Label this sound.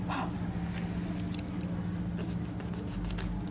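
warp threads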